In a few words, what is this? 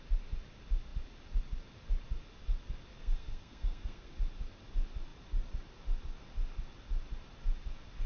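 fishing reel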